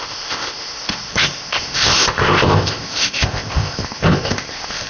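A few scattered knocks and clunks of cooking gear being handled, a metal lid on a pot among them, the loudest about four seconds in.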